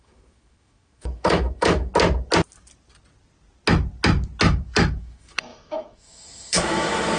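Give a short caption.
Ball-peen hammer striking steel parts clamped in a bench vise: three runs of quick, sharp metal blows, five or six in each.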